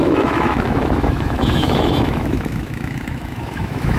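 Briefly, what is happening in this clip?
Busy street traffic: the engines of cars and motorcycles running and passing in a steady, dense din.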